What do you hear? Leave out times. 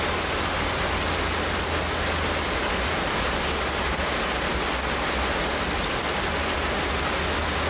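Steady rain falling, an even hiss with no break.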